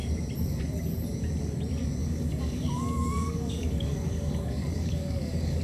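Outdoor ambience: a steady low rumble with faint scattered bird chirps and insect sounds, and one short whistled note about two and a half seconds in.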